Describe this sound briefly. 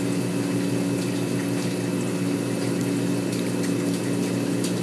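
Saltwater reef aquarium's water pump running: a steady hum with water flowing and trickling underneath.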